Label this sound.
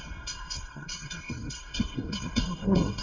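church bells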